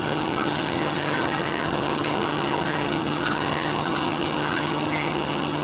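Two Centurion Scientific C2 Series benchtop centrifuges running at speed, giving a steady hum with one constant tone. A few light ticks are heard in the middle.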